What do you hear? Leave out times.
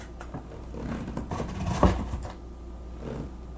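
Scattered handling noises on a desk: rustling, scratching and light clicks and knocks as things are moved about.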